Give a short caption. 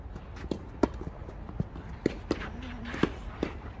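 Doubles tennis rally: an irregular run of sharp pops from racket strikes and ball bounces, about a dozen in all, mixed with the players' quick footsteps on the court.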